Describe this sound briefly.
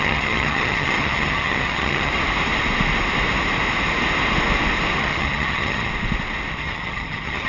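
Steady rush of wind over the microphone of a camera riding along on a fast road-bike descent, with no breaks or changes.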